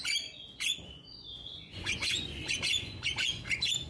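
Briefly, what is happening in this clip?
Male Javan myna (jalak kebo) singing a long, varied chatter of rapid clicks, chirps and short whistles in quick runs with brief pauses. Two harsh squawks break in late on.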